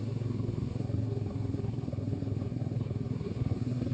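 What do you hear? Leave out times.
Honda Rancher 420 ATV's single-cylinder engine running under steady, moderate throttle while riding a dirt trail, its pitch rising and falling gently as the throttle changes.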